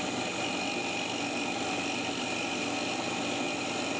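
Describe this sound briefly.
CNC mill/drill spindle running as a solid carbide end mill cuts a shallow groove in quarter-inch aluminium plate, making a steady machining noise with a constant high whine.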